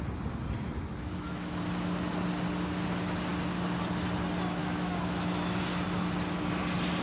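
Aircraft engines running at an airport: a steady rumble, with a steady low hum that comes in about a second in, and the sound growing slightly louder.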